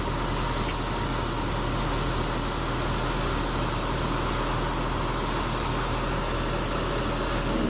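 A large engine running steadily, a loud even drone with a low hum: the fire engine running its pump to feed the charged hose lines.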